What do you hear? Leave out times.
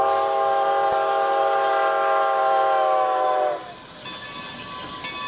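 A train sounds its horn.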